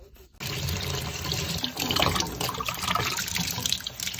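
Tap water running into a sink and splashing into a jar of purple paint water, rinsing out paint. The flow starts abruptly about half a second in and stays steady.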